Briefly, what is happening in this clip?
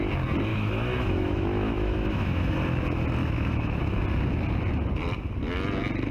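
Dirt bike engine, heard from the rider's own bike, revving up and down continuously as it is ridden hard around a motocross track, with a heavy low rumble underneath.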